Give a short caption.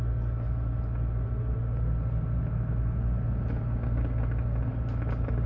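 Mercedes-Benz eCitaro battery-electric bus under way.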